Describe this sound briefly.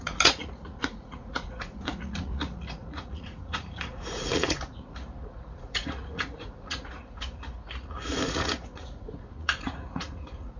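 Eating sounds: scattered clicks and smacks of chewing and chopsticks.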